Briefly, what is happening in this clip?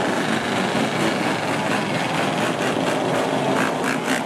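Engines of a field of 125cc winged micro sprint cars running around a dirt oval, a steady mixed drone of many small engines.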